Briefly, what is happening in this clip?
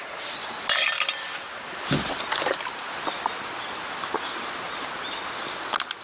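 Metal camping cookware clinking and ringing as a pot, mug and lid are handled and set down on a stone, in several separate clinks.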